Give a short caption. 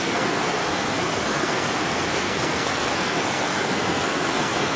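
Waterfall and rocky stream: a steady, loud rush of falling and tumbling water.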